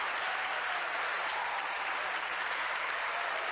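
Audience applauding, a dense steady clapping that breaks out suddenly and holds at full strength.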